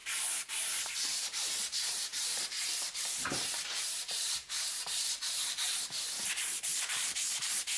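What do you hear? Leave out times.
Hand sanding of a steel hammer head clamped in a vise, with a strip of sandpaper rubbed back and forth over the metal. A few separate strokes and a single knock come first.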